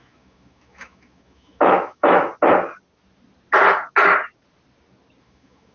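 Five quick knocks: three in a fast row, then a short pause and two more. Each knock is sharp and dies away quickly.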